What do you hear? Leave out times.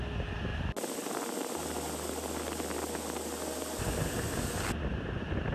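Wind rumbling on the microphone over the noise of a motor yacht under way: engine hum and rushing water.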